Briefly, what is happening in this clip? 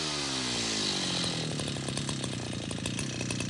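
Mitsubishi T200 two-stroke brushcutter engine, fitted with a 430 carburetor, revved by hand on a test run.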